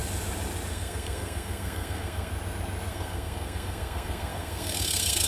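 Manifest freight train's tank cars and covered hoppers rolling past, a steady low rumble of wheels on rail. A burst of hiss comes about four and a half seconds in.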